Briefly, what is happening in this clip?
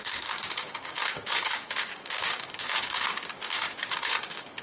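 Plastic megaminx being turned by hand.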